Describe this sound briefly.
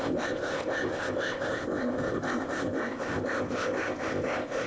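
Freshly sharpened Spear and Jackson crosscut hand saw cutting through a pine board in steady strokes.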